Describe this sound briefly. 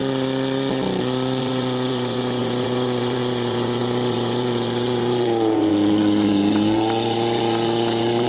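Portable fire-pump engine running hard while it pumps water out to the hose jets.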